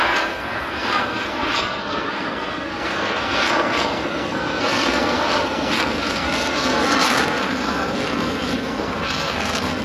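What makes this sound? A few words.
airplane engine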